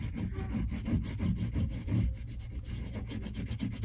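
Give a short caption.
Oil pastel rubbing on construction paper in rapid short strokes, drawing lines for texture.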